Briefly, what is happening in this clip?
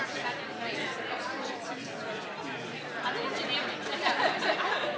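Many people chatting at once in a large hall, a steady murmur of overlapping conversations with no single voice standing out.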